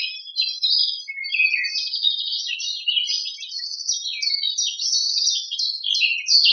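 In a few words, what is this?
bird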